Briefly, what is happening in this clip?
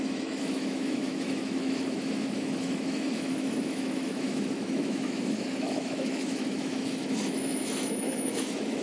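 Hydraulic excavator's engine running steadily, with a constant low hum and no change in speed.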